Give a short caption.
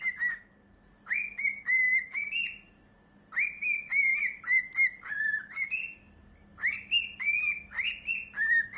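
Cockatiel singing.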